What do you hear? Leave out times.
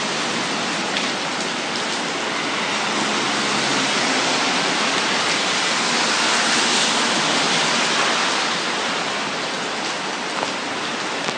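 Heavy rain pouring steadily onto pavement, puddles and plants, with traffic swishing by on the flooded road now and then.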